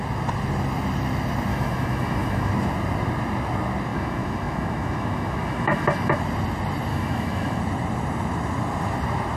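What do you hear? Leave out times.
Steady low background hum.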